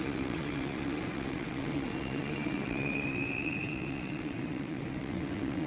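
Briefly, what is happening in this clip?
Moscow-2020 (81-775/776/777) metro train running into the station and slowing to a stop at the platform, with a steady rumble.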